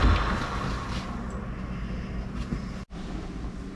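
Bambu Lab P1P 3D printer just switched back on: a steady low hum with a faint hiss, and a soft thump right at the start. The sound drops out for an instant about three seconds in.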